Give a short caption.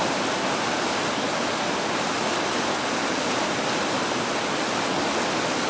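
Rushing river water, a steady noise throughout.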